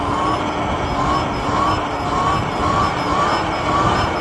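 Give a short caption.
Wind and road noise while riding an electric dirt bike.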